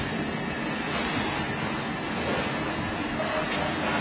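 Steady rushing noise of wind on the camcorder's microphone outdoors.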